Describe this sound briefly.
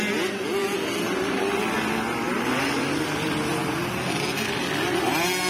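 Several motocross bikes racing on a dirt track, their engines revving up and down through the gears, several at once, overlapping.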